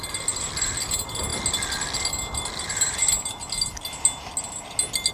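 Wind buffeting a chest-mounted camera's microphone: an uneven, rumbling rush that rises and falls, with faint steady high tones above it.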